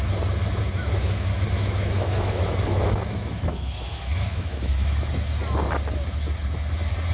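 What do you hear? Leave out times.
Classic mid-1950s Chevrolet engine rumbling at low speed as the car rolls slowly past, with wind on the microphone.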